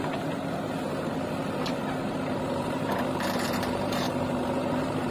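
Diesel engines of a JCB 3DX backhoe loader and an Eicher tractor running steadily, with a short burst of noise about three seconds in.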